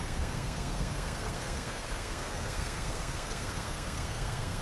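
Heavy rain pouring steadily onto a flooded street, an even hiss of rain falling on standing water.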